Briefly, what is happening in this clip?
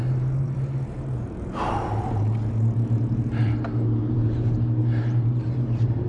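Bicycle riding noise heard from a handlebar-mounted camera: a steady low hum from the rolling bike, with light clicks and rattles. Road traffic runs alongside.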